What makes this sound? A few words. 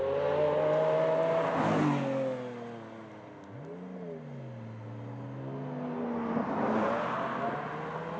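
car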